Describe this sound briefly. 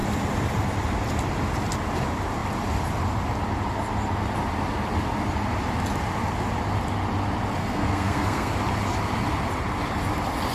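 Steady rush of road traffic, with wind on the microphone.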